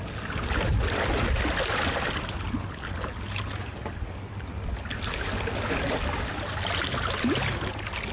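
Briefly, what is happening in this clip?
Choppy, muddy seawater lapping and washing against shoreline rocks, a soft steady splashing.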